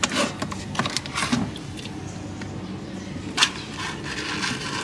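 Hand packing raw catfish into a glazed clay jar on a layer of coarse rock salt: the salt grains crunch and scrape against the jar's walls in short, irregular bursts, with one sharp click about three and a half seconds in.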